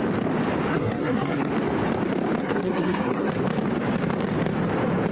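Dense fireworks barrage: many shells bursting at once and merging into a steady, loud rumble, with fast crackling throughout.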